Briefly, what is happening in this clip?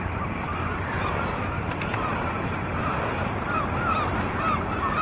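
Distant gulls calling, many short arched cries repeating over a faint hiss.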